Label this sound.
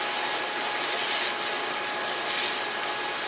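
welding arc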